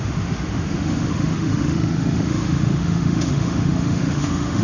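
Steady low rumble of motor-vehicle engines and traffic in the background, with a couple of faint ticks near the end.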